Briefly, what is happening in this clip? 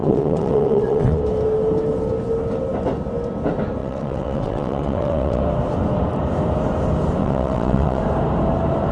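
Keikyū 2100 series train accelerating.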